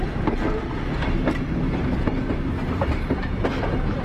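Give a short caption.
Vintage Tait wooden-bodied electric suburban train rolling slowly past at close range, its steel wheels clicking over rail joints over a steady rumble. The sound grows gradually louder as the carriages go by.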